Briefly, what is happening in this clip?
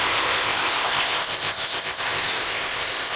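Outdoor ambience.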